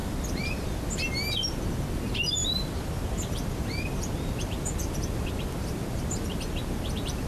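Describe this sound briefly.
Small aviary birds chirping: short, high calls that sweep in pitch, scattered throughout and sometimes several in quick succession, over a low steady background rumble.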